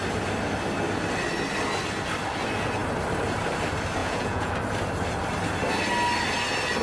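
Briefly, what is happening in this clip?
Old GE diesel switcher locomotive creeping along with a loaded flatcar, its engine a steady low rumble. Short high squeals come from the wheels on the rails.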